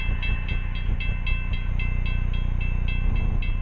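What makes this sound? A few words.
crossing bell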